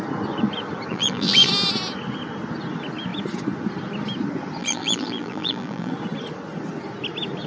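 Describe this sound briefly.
Outdoor pasture ambience: small birds chirping on and off over low background noise.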